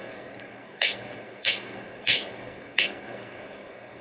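Four sharp clicks, evenly spaced about two-thirds of a second apart, each with a short fading tail.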